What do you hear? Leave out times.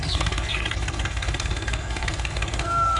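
Tractor engine running with a low, rapid chugging, with birds chirping in the background.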